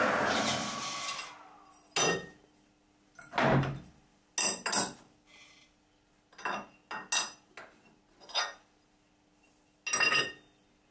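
A lathe spindle winding down in the first second and a half, followed by scattered sharp metallic clinks and knocks, about nine in all, of metal tools and parts being handled and set down.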